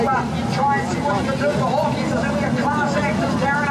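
A pack of speedway midget race cars running slowly around the dirt oval, a steady low engine rumble, with the announcer's voice over the public-address speakers on top.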